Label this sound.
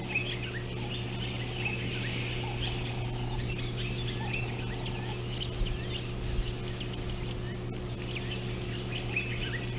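guineafowl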